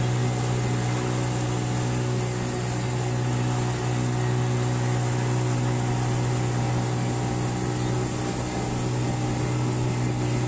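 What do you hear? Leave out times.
Passenger motorboat's engine running steadily at cruising speed, a constant low drone that holds one pitch throughout.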